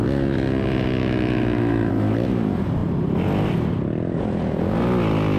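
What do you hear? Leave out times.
Race ATV engines running loud and steady.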